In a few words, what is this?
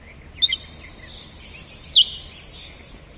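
osprey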